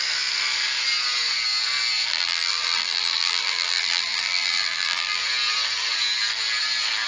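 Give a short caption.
Angle grinder grinding into a curved iron bar held in a vise, the motor's whine pulled down under load.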